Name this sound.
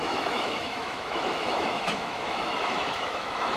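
freight train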